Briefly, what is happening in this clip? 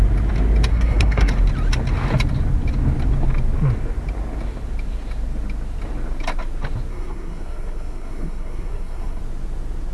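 Car engine and road noise heard from inside the cabin, a steady low hum.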